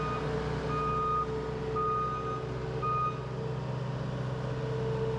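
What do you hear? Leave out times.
New Holland L228 skid steer's diesel engine running steadily at speed.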